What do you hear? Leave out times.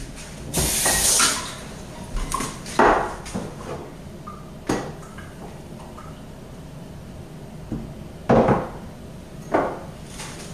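Kitchenware being handled on a counter: scattered knocks and clinks of a blender jar, pitcher and glass being picked up and set down.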